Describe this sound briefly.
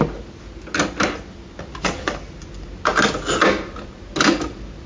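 Sharp GF-A28 boombox's cassette deck being loaded by hand: a string of sharp plastic clicks and clacks as the deck door opens, a cassette goes in and the door is pressed shut.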